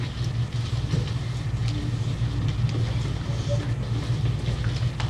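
Steady low hum in the hall, with a few faint small knocks and shuffles as the actors move about the stage.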